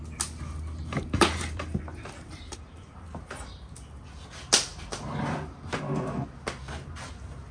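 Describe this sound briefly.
Kitchen knife cutting raw beef heart on a wooden cutting board: irregular sharp knocks as the blade strikes the board, about a dozen spread through, over a low steady hum.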